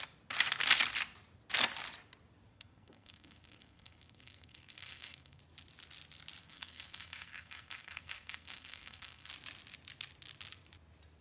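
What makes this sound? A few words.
paper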